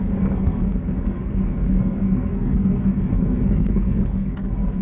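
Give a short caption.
Steady wind rush over a bike-mounted camera's microphone, with tyre and road noise from a road bike ridden at race speed, about 35 to 45 km/h.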